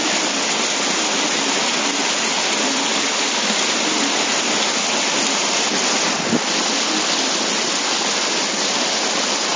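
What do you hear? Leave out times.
Heavy tropical downpour.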